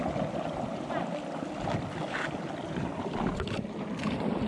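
Wind buffeting the microphone as a steady rumble, with a couple of sharp clicks about three and a half and four seconds in.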